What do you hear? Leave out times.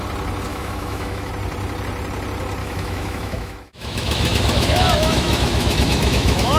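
Engines of an asphalt paver and dump truck running steadily.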